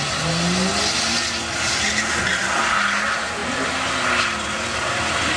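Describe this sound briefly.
Nissan Skyline R31 doing a burnout: engine held at high revs with the rear tyres squealing and skidding on the road.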